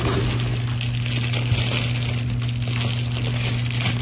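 Soft rustling and crinkling as a cotton top is unfolded and handled, over a steady low hum.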